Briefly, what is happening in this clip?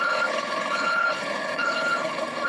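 Mitsubishi Fuso box truck's engine idling.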